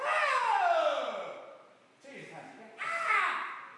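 A man's voice sliding steadily down in pitch over about a second and a half, then a shorter vocal rise and fall about three seconds in, in the manner of a voice-training glide.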